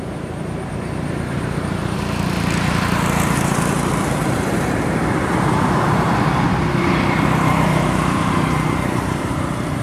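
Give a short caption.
Road traffic.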